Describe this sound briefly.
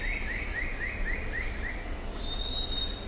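Rainforest ambience of several birds calling.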